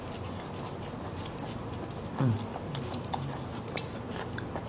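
Small knives peeling unripe green mangoes: scattered light clicks and scrapes of the blades on the firm skin. A short falling grunt comes about two and a half seconds in.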